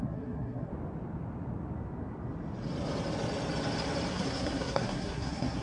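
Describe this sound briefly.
Street traffic: a steady low rumble of passing vehicles.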